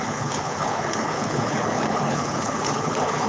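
Model diesel locomotive running along the track: a faint, steady motor hum with a few light ticks.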